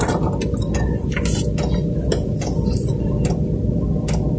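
Light, irregular clicks and taps as a new twin-lip oil seal is handled and offered up over the splined output shaft of a Turner T5A gearbox's rear housing, over a steady low hum.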